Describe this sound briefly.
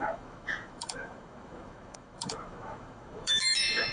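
Two sharp clicks.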